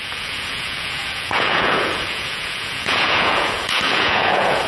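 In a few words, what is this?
shotgun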